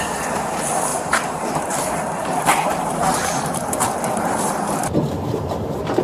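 Steady outdoor background noise with vehicles around, picked up by a police body-worn camera, with a few short rustles and clicks. Near the end the background cuts abruptly to a different noise.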